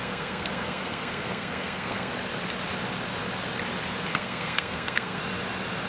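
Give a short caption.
Steady mechanical hum over a constant background noise.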